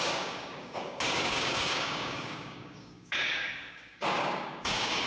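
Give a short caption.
Hammering or knocking on a window frame being fitted.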